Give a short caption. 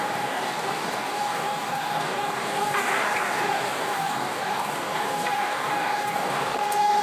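A motor running steadily with a constant whine.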